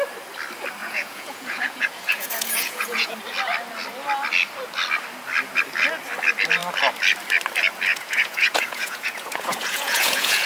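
Ducks quacking: a busy run of short, repeated calls, several a second, that picks up about one and a half seconds in and carries on most of the way through.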